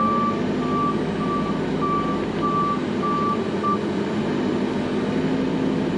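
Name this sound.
telehandler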